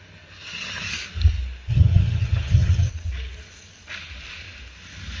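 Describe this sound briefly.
Hockey skate blades scraping on the ice right at the goal, with uneven low thumps and rumbles from the goalie's gear knocking the net that the camera is mounted on.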